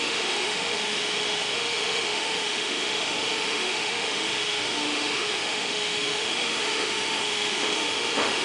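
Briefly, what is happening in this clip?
Electric meat grinder with a sausage-stuffing tube running steadily as it fills a pork-intestine casing.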